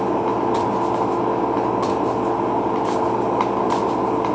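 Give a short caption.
A steady mechanical hum holding a few fixed tones, such as a fan or appliance running, with faint, irregular ticks of playing cards being handled and one sharper click late on.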